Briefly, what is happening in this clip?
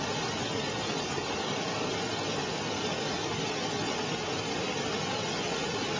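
Small river waterfall pouring over rock into a pool, heard close up: a steady, even rush of falling water.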